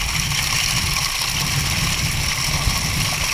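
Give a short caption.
Water sloshing and splashing with a steady low rumble as a netful of live fish is hauled over the side into a wooden boat at sea.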